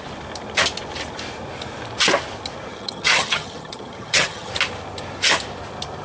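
Long-handled shovel digging into wet, muddy soil: about eight short, sharp chops and scrapes of the blade at irregular intervals.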